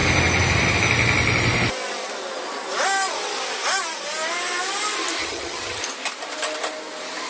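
Motor oil pouring from a one-litre bottle through a plastic funnel into a car engine's oil filler, over steady workshop noise. The background drops away abruptly about one and a half seconds in, and a few light clicks come near the end.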